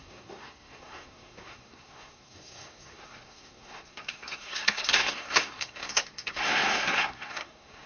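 Rustling and clicking of a purse being rummaged through by hand, a flurry of quick handling noises that grows denser about four and a half to seven and a half seconds in.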